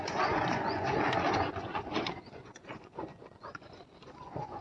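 Hooves of a trotting horse thudding on the soft dirt of a riding arena, with birds chirping. A rushing noise in the first two seconds is louder than the hooves, then fades.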